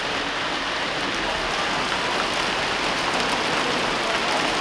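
Steady rain falling: an even, unbroken rush of rain on wet surfaces.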